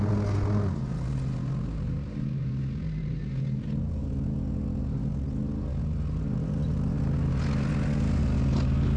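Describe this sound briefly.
Ride-on lawn mower engine running steadily while mowing.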